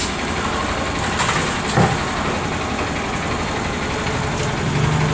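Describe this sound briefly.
Water tanker truck's engine idling steadily while a hose runs water into a plastic pot.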